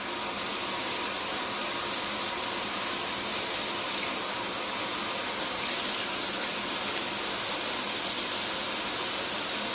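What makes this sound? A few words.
running water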